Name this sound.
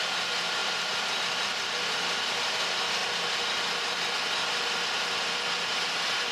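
lathe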